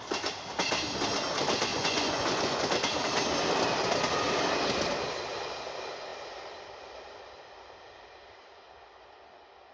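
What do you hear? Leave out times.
Trenord passenger train passing close by at speed, its wheels clattering over the rails. A couple of sharp clacks come first.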